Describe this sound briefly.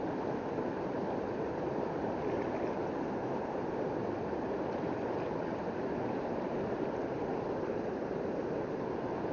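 Steady rush of a swollen river running high in flood after heavy rain.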